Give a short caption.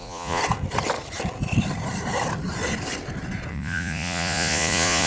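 Radio-controlled monster truck running and stunting on a dirt track: its motor and gears whine as its tyres scrabble in the dirt, with several sharp knocks as it strikes ramps and lands.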